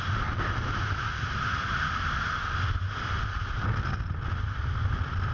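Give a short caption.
Freefall wind rushing over a GoPro HERO3 Black camera: a loud, steady rush with a whistling band.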